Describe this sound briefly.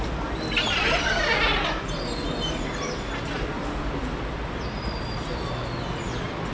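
Street ambience: a steady background rumble.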